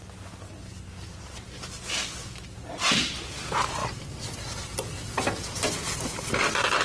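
Hands working in a tractor's engine bay: a sharp knock about two and a half seconds in, then scraping and rubbing noises that grow denser near the end, as a rag wipes around the engine.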